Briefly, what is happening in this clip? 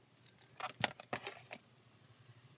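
Small hand tools being handled during leather stitching: scattered light clicks and rustles.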